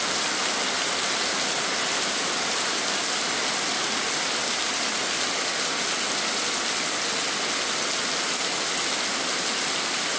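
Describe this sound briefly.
Heavy rain pouring down steadily in an even hiss.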